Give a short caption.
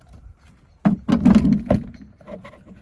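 Red Milwaukee cordless drill-driver driving the lock mechanism's screws into a caravan door.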